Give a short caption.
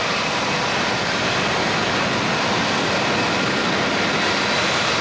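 Boeing 747SP's four jet engines running at low taxi power as the airliner rolls past.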